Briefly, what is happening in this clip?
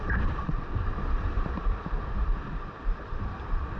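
Log flume boat floating along its water trough: steady running water and wind on the microphone.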